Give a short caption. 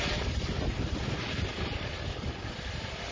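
Air ambulance helicopter flying overhead and climbing away after takeoff.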